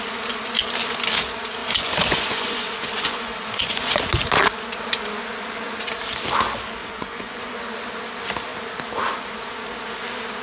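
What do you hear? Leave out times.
A wild colony of Asian honeybees buzzing on its comb: a faint, steady hum.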